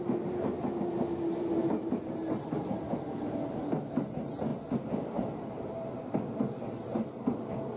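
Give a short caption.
Seibu 2000 series electric train running into a station and braking to a stop.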